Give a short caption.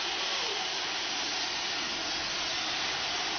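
Rhaetian Railway steam locomotive venting steam from its open cylinder drain cocks while moving slowly: a loud, steady hiss.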